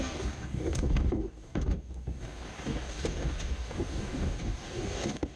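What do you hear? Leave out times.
Knocks, bumps and rubbing on a canoe as a man climbs aboard and settles in, with wind noise on the microphone.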